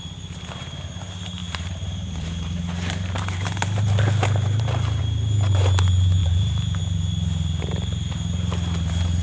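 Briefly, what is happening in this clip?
Footsteps pushing through dry leaves and undergrowth, with scattered snaps and rustles.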